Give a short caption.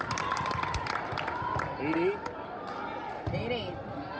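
Indoor volleyball play echoing in a large hall: shoe squeaks on the court, ball hits and bounces, and scattered voices of players and spectators.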